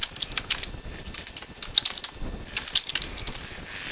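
Typing on a computer keyboard: a faint, quick run of key clicks.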